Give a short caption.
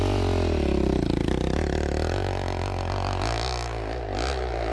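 Enduro dirt bike engine revving up and down as it is ridden off-road, the throttle opened and closed again and again.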